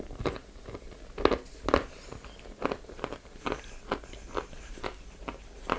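Close-up chewing of a dry piece of edible clay ('ryzhik'), a run of short crisp crunches about two a second as the dry clay is bitten and ground between the teeth.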